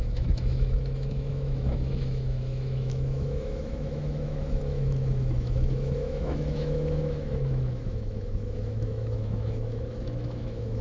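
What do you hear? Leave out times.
A motor running with a steady low hum.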